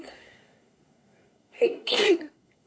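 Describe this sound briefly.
A person with a head cold and congestion sneezing again and again.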